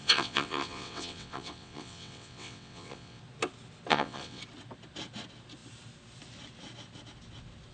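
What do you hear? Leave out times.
Scattered small metallic clicks, clinks and knocks of screws and a metal fireplace frame being handled by hand, over a low steady hum.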